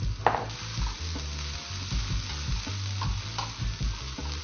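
Sliced lemongrass, chili, shallot, garlic and ginger sizzling in hot cooking oil in a steel wok, being stirred with wooden chopsticks, with light taps against the pan. A sharp knock comes about half a second in, after which the sizzle grows louder.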